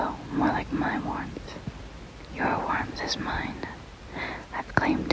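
A woman whispering in two short phrases with a pause between, with a few sharp clicks near the end.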